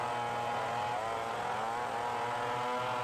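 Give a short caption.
Stihl 381 two-stroke chainsaw running flat out under load, ripping lengthwise along a large log. The engine note wavers constantly as the chain bites, dipping briefly a few times.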